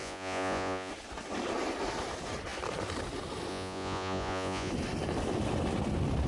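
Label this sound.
wind and snow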